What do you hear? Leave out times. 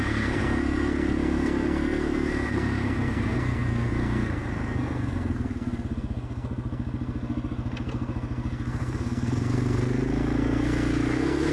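Yamaha TW200's single-cylinder four-stroke engine running at low revs.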